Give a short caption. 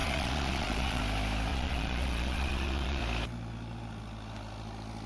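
Tractor engine running under load as the tractor's iron cage wheels churn through a flooded paddy field, puddling the mud.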